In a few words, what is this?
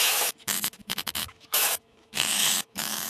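welder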